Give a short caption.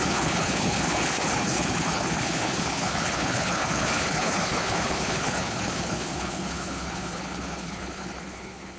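Cummins QSB6.7 diesel engine of a Doosan / Ingersoll Rand 12/150 portable air compressor running steadily with a deep hum.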